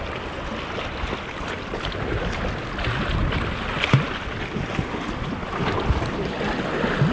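Wind buffeting the microphone over small waves washing against a rocky shore, with a few light knocks and clicks.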